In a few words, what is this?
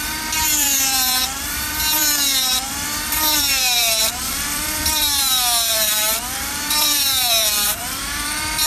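rotary tool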